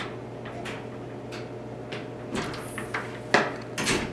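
A glass entry door being pushed open: a few knocks and footsteps, then a sharp clunk of the door hardware about three and a half seconds in as the door swings open and someone steps through. A steady low hum runs underneath.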